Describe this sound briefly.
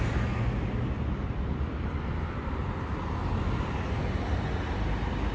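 Road traffic on a multi-lane city street: a steady hum of cars.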